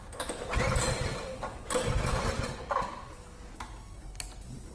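Coleman B200R mini bike's small single-cylinder four-stroke engine being started: three short, uneven bursts of engine noise in the first few seconds, the first the longest, each dying away before it catches and runs.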